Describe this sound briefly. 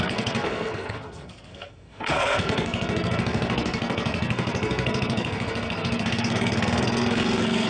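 Small single-cylinder 2 hp tiller engine being pull-started cold.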